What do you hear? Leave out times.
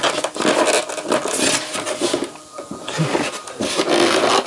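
Irregular scratching and rubbing as a plastic bulb holder is pushed and twisted into a hole in a polystyrene foam box wall.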